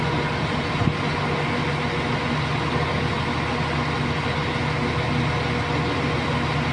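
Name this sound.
diesel train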